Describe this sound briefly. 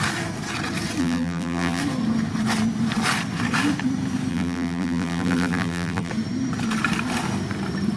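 Small spade scooping and scraping through a heap of lump charcoal, the pieces clicking and clattering as they are shovelled into a bucket, with people talking.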